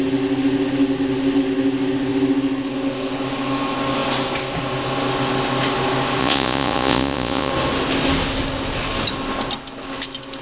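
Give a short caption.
Industrial shredder and its conveyor running with a steady mechanical hum.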